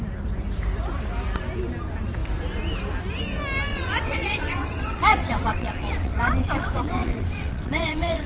Borbeck - Mitte, Essen, Deutschland - essen, schloß borbeck, playground
Auf einem Spielplatz im Schloßpark Borbeck. Die Klänge von Stimmen spielender Kinder, Mütter unterhalten sich. Ein tiefsonoriges Flugzeug kreuzt den Himmel.
At a playground in the park of Schloß Borbeck.The sound of the voices of playing childrens and talking mothers. A plane is crossing the sky
Projekt - Stadtklang//: Hörorte - topographic field recordings and social ambiences